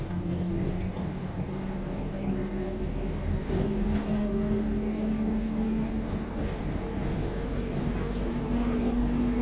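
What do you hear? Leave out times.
Inside a MAZ-103T trolleybus under way: steady road and body rumble.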